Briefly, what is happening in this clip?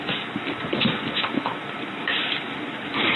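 A dog and a cat playfighting on a fabric couch.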